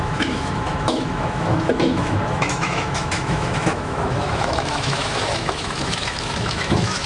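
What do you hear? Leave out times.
Busy restaurant kitchen noise: metal utensils and bowls clattering and clinking over a steady hiss.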